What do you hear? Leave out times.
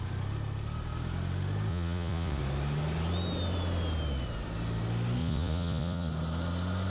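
Turbocharged car engine accelerating hard through the gears, its revs climbing and dropping back at each shift.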